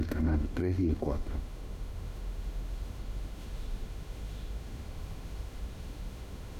Soundscapes > Urban
Car passing – Dog barks
Tres autos pasando por calle de pueblo, perro ladra luego otro más pequeño unos pasos sobre hojas (Tascam D60d A+B) Estereo | Three cars pass along a village street, dog barks. Then a smaller one, a few steps on leaves (Tascam D60d A+B) Stereo.
bark, dog, car